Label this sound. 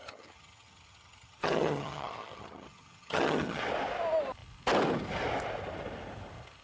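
gunshot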